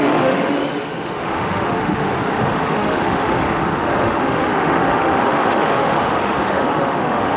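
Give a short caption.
London Underground rail noise.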